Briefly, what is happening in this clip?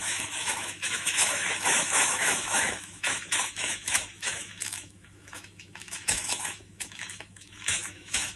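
Bare feet treading and grinding crushed crisps into crumbs on a hard tiled floor: a dry crunching and scraping in uneven bursts, broken by a couple of short pauses.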